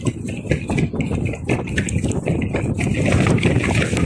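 Black nylon ripstop parachute trousers rustling and crackling as wind flaps the fabric, with a low rumble of wind on the microphone. It grows louder near the end.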